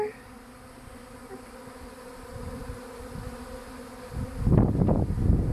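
Honey bee swarm buzzing around and into a wooden bait hive, a steady low hum. About four and a half seconds in, a loud low rumble on the microphone rises over the buzzing.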